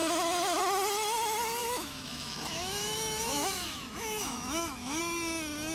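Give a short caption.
Traxxas Revo 3.3's two-stroke nitro engine revving up and down over and over under hard throttle. The pitch climbs with each burst of throttle and drops back between them.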